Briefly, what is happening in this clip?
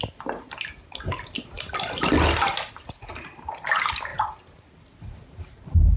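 Bathtub water sloshing and splashing as a hand pushes and turns a waterlogged paper-pulp egg carton under the surface, in several separate bursts with dull low thumps.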